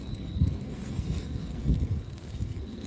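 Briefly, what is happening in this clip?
Plastic trash bags rustling and crinkling as gloved hands dig through them, with low rumbling and scattered clicks from handling.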